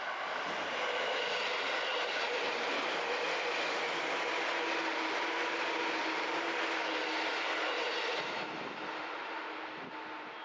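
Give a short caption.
JR 205 series electric commuter train passing close by, wheel and rail noise mixed with a few steady whining tones.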